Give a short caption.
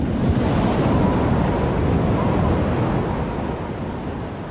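Heavy storm surf.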